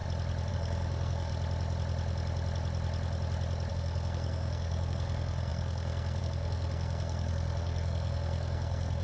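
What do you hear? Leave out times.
Cessna 150's four-cylinder Continental O-200 engine and propeller running steadily at low power: a constant deep drone that stays at one pitch throughout.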